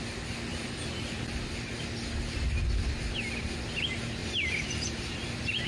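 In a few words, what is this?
bird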